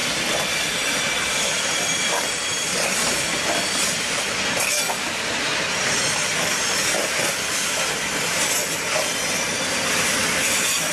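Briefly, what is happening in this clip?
Loaded freight hopper wagons rolling past close by on a curve, their steel wheels squealing against the rails in steady high-pitched tones over the rumble of the running gear, with scattered clacks and knocks.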